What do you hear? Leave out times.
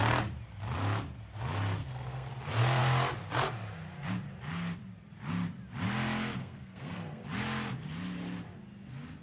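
Monster truck engine revving in repeated short throttle blips.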